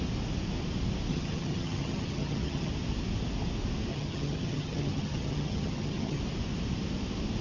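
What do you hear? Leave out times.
Steady rushing noise of wind buffeting the microphone over moving river water, heaviest in the low end and unchanging.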